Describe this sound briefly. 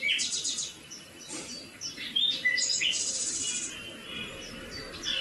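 Birds chirping, faint: many short, high calls from several birds, overlapping and irregular. A faint steady hum runs underneath.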